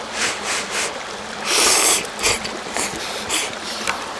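Ramen noodles being slurped and eaten, with one longer, louder slurp about one and a half seconds in and shorter mouth sounds before and after it.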